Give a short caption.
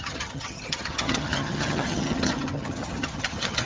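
Cabover Kenworth semi tractor dragged by a chain off a flatbed trailer onto stacked wooden timbers: a steady run of knocks, cracks and clatter of wood and metal as the wheels and frame drop onto the cribbing.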